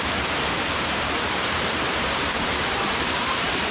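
Waterfall cascading down tiers of rock ledges: a steady, even rush of falling water.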